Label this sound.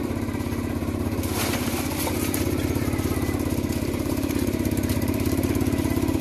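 motorcycle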